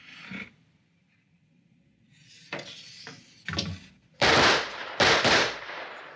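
Gunshots: a couple of sharp cracks, then two much louder shots about a second apart with a long echoing tail, and one more faint crack near the end.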